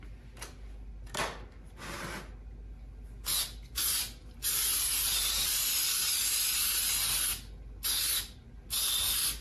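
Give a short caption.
A few light handling clicks.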